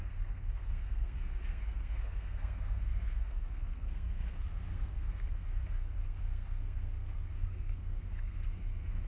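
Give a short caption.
Wind buffeting the microphone with a steady low rumble, over sea water washing against the concrete tetrapods of a breakwater.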